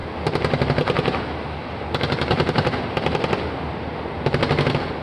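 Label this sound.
machine gun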